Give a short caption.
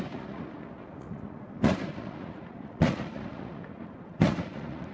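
Aerial fireworks going off.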